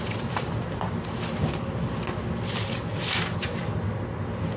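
Pages of a spiral-bound paper sketchbook being handled and turned: a few soft rustles and clicks, the loudest about three and a half seconds in.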